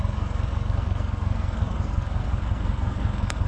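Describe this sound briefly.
A tractor engine running steadily with a low, even rumble.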